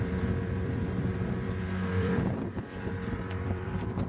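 A boat motor hums steadily, with wind buffeting the microphone and the rush of water around it; the hum eases a little after about two and a half seconds.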